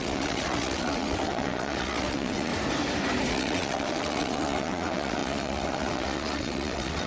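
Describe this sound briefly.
A freight train of autorack cars rolling steadily past at a grade crossing: a continuous rumble of steel wheels on the rails, with clickety-clack as the wheels cross rail joints.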